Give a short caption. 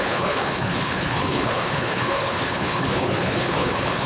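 Freight train of covered hopper wagons rolling steadily past, a continuous noise of wheels running over the rails with no let-up.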